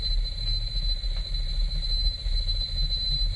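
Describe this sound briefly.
A steady, loud low rumbling drone under a constant high-pitched whine, with a few faint ticks.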